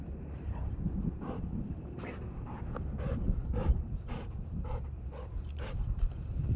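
Golden retriever panting steadily, about two breaths a second, heard close up from a harness-mounted camera on its back. A low rumble of handling and movement noise sits underneath.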